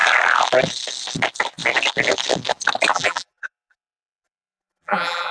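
Live-stream audio breaking up over a failing Wi-Fi connection: a noisy garbled burst, then rapid crackling stutters, then the sound cuts out completely for over a second.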